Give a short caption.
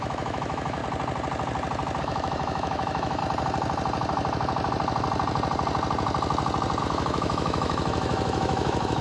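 Power tiller's single-cylinder diesel engine running with a rapid, even chugging.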